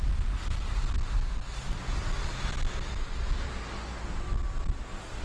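Heavy, fluctuating low rumble of wind buffeting the microphone, over the roar of a four-engine Airbus A340's jet engines at takeoff power during the takeoff roll.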